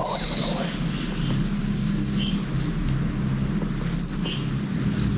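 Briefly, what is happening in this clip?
Insects droning in a steady high buzz.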